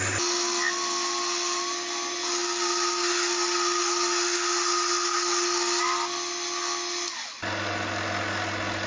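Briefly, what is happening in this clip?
Mini metal lathe running and cutting aluminium bar stock, in a string of short clips that switch abruptly.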